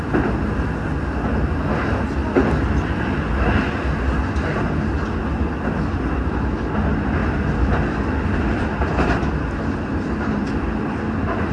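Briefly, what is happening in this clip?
Shin-Keisei Line commuter train running between stations, heard from inside the passenger car: a steady rumble of wheels on rail with a few faint clacks over rail joints.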